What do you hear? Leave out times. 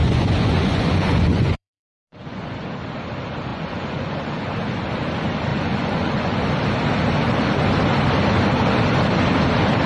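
Whitewater creek rushing over boulders, a steady dense rush of water.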